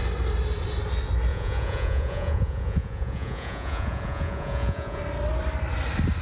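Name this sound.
electric ducted fan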